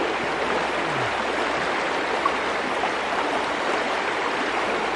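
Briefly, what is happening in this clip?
Shallow mountain stream rushing over stones, a steady wash of water.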